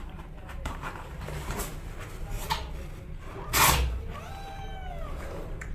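Kittens suckling at a milk bottle with faint wet clicks. A short loud noisy burst comes a little under three and a half seconds in, then a kitten gives one rising-and-falling mew about a second later.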